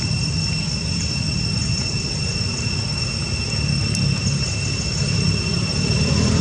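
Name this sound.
vehicle engine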